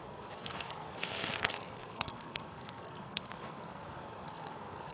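Rustling and crackling of dry reed stalks, with a louder rustle about one and a half seconds in and a few sharp clicks later.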